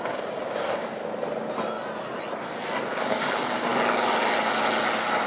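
Helicopter flying past overhead, a steady rushing engine and rotor noise that grows louder about halfway through.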